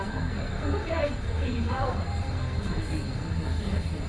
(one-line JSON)
{"title": "Shihfen Train Station, New Taipei City - Children running play", "date": "2012-11-13 15:41:00", "latitude": "25.04", "longitude": "121.78", "altitude": "179", "timezone": "Asia/Taipei"}